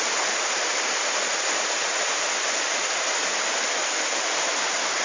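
Waterfall pouring onto rocks: a steady, unbroken rush of falling water.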